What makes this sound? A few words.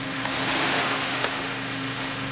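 waves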